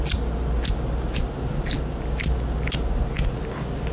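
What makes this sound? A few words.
slime tub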